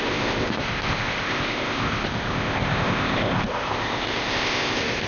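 Outdoor street ambience: a steady hiss of traffic and wind, with a few light clicks and a low engine hum near the middle. The background changes abruptly a little past halfway.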